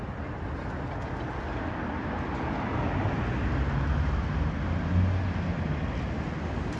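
City street traffic: a steady wash of road noise with a vehicle engine passing close, its low hum building to a peak about four and a half seconds in and then easing off.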